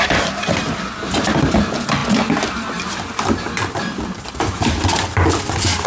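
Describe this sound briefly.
Cardboard boxes being scratched, knocked and rustled as a Bengal cat scrambles over and into them.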